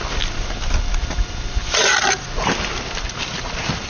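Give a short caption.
Trowel scraping and slapping wet mortar onto the top of a concrete block: several short, separate scrapes with pauses between them.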